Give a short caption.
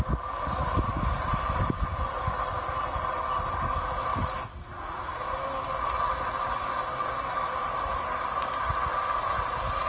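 Remote-control fishing boat's motor running with a steady whine, with wind buffeting the microphone in low gusts.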